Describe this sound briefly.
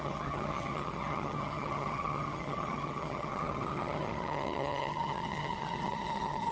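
MTR K-Train electric multiple unit running between stations, heard from inside the carriage: a steady rumble of wheels on rail under a constant whine.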